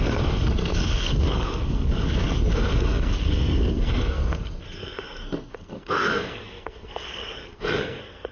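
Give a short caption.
Mountain bike riding down a rough trail: wind rushing over the microphone and the bike rattling over the ground.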